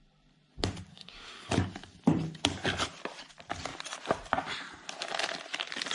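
A cardboard brake pad box being opened by hand: a sharp snap about a second in as the seal gives, then the flaps and card rustling and clicking, and a plastic bag of small parts crinkling near the end.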